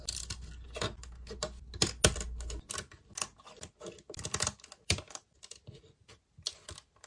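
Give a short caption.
Plastic Lego bricks and plates clicking and clattering as they are handled, pressed together and set down on a wooden tabletop.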